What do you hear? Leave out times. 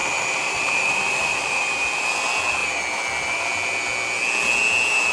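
Black & Decker electric hand mixer running, its beaters whipping thick buttercream icing, with a steady high motor whine that wavers slightly in pitch.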